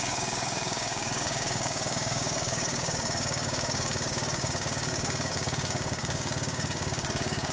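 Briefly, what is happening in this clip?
Alpha moped's single-cylinder four-stroke engine, rebuilt with a 110 cc piston kit and crankshaft, idling steadily with a knock from the cylinder head. The owner puts the knock down to the piston apparently striking a narrower head gasket meant for the 72 cc cylinder.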